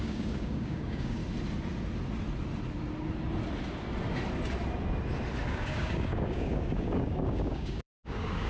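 Hong Kong double-decker electric tram running along the street: a steady, loud rumble and rattle with a faint rising whine. The sound cuts out for a split second near the end.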